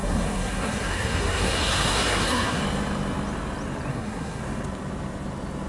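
A vehicle's engine running steadily at low speed, a low hum under everything. A rushing noise swells up and fades again about two seconds in.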